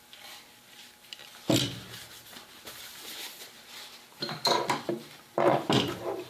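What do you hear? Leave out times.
A cloth rubbing over a side-by-side shotgun as it is wiped down, with scattered knocks and light metallic clinks as the gun is handled.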